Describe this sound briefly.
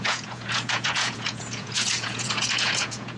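Large sheet of flip-chart paper rustling and crackling as it is handled and unrolled, in quick irregular crinkles, over a faint steady electrical hum.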